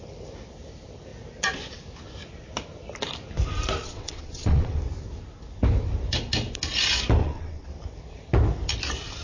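Cooking pots and utensils being handled: about eight irregular knocks and clinks, some with a heavy thump, the first about one and a half seconds in.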